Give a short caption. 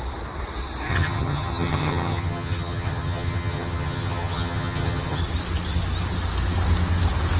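Park nature ambience: crickets and other insects singing in a steady high trill, scattered bird chirps, and a constant low rumble underneath.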